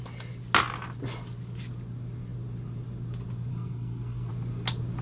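A steady low hum with a few short knocks and clicks of parts being handled; the sharpest knock comes just under a second in.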